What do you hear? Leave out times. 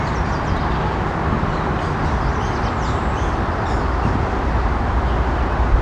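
Steady rush of a flowing river, with small birds chirping now and then above it.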